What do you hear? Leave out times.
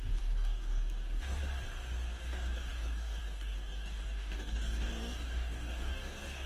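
Dirt bike engine under way, its pitch rising and falling again and again as the throttle is opened and closed over rough trail, with a heavy low rumble underneath.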